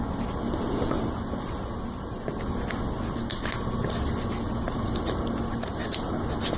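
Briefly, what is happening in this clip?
Fingers rubbing and pressing a vinyl decal's transfer paper onto a stand mixer's body: faint papery rustling with a handful of sharp crackles and ticks.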